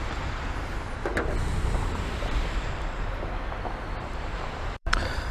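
Steady outdoor background noise with a low rumble and hiss, broken by a brief dropout at a cut about four and a half seconds in.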